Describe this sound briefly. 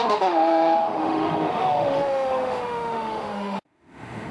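Sports car engine revving hard, its pitch climbing and dropping again several times, as under repeated hard acceleration.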